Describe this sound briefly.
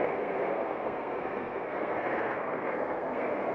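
Ocean surf breaking on a beach: a steady, loud rush of waves and foam.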